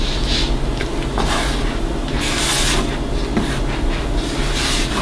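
Soft rubbing and brushing of a plastic mixing bowl held upside down over a flour-covered countertop as wet ciabatta dough slowly slides out of it. A few faint clicks, and a low steady hum underneath.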